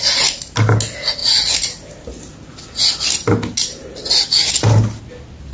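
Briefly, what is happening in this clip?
A Y-shaped vegetable peeler scraping the skin off a raw potato: about five quiet scraping strokes with short pauses between them.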